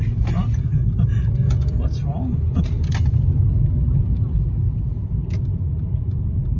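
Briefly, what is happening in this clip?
Steady low rumble of road and engine noise inside a moving car's cabin, with indistinct voices at times.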